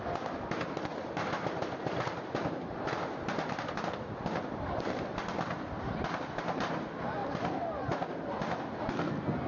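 Firecrackers going off inside a burning New Year's Eve effigy: a dense, irregular run of sharp cracks and bangs, several a second, with crowd voices underneath.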